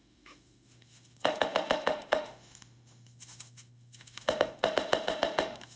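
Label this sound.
container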